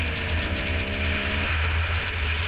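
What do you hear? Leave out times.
Dirt bike ride heard through a helmet-mounted camera.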